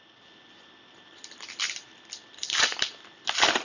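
Wrapper of a pack of baseball trading cards crinkling and tearing as it is ripped open, starting about a second in, with two louder rips near the end.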